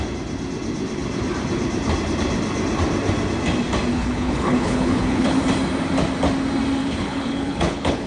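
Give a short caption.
Two-car 719-series electric train pulling out and accelerating past, with a motor hum rising in pitch and the wheels clicking over rail joints.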